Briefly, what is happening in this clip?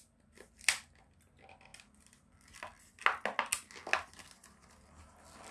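Close-miked crinkling and tearing of plastic packaging, heard as scattered sharp crackles and clicks.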